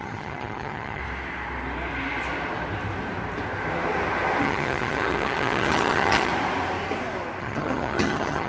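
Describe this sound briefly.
Steady mechanical background noise of a car service bay.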